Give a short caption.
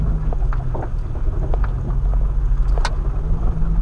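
Jeep driving a rough, muddy dirt trail, heard from inside the cab: a steady low engine and drivetrain rumble, with frequent irregular knocks and rattles as it bumps over ruts and potholes.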